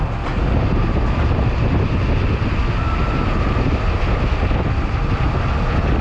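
Steady rush of wind on the microphone of an action camera held outside a moving vehicle's window, with the vehicle's engine and tyre noise underneath.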